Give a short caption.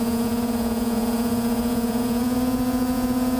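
DJI Phantom quadcopter's four electric motors and propellers droning steadily, heard from the camera on board.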